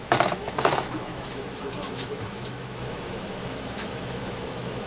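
Two brief, loud noisy kitchen handling sounds in the first second, with a click just before them and a few faint ticks later, over a steady low hum of kitchen ventilation.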